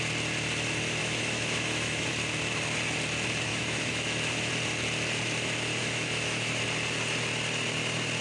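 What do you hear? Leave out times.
A vehicle engine running at a constant speed, a loud, unchanging drone with no revving or pauses.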